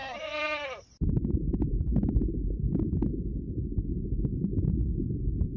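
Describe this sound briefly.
Sheep bleating briefly.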